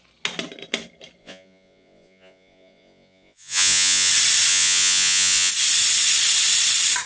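Aluminium pressure cooker letting off steam through its weight valve: a loud, steady hiss lasting about three and a half seconds that starts and cuts off sharply, the cooker's whistle as it reaches pressure. Before it, a few light metal clicks as the lid is closed.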